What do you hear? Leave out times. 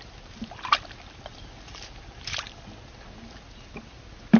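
Gloved hands splashing and squelching through a shallow muddy puddle, groping in the mud for catfish: irregular splashes and wet sharp clicks.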